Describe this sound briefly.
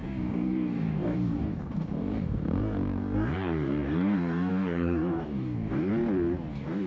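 Honda CRF250R four-stroke single-cylinder engine revving up and dropping back again and again under hard riding, the pitch rising and falling with each burst of throttle.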